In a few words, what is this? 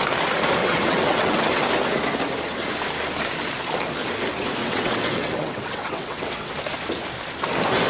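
laundry steam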